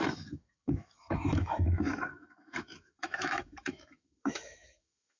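A bait bucket and scoop being handled: an irregular run of scrapes, knocks and rattles, with a few sharp clicks.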